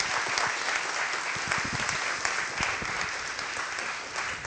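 Audience applauding, a dense steady clapping that starts to die down near the end.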